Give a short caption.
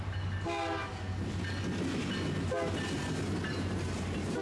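A CN diesel freight train passing close by at speed.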